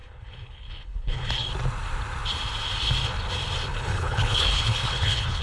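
Car driving along a road: a steady low rumble of engine and road noise that grows louder about one and a half seconds in, with a single sharp click near that point.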